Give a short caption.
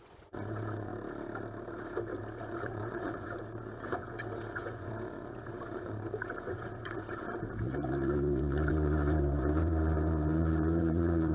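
Tiller outboard motor on a small skiff running under way, with water rushing past the hull.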